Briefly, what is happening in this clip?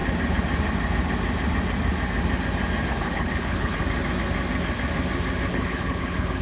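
A 2000 Ford 15-passenger van's Triton V8 engine idling steadily.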